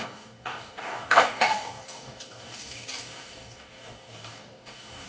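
Broom sweeping a floor in a series of short brushing strokes, the loudest about a second in.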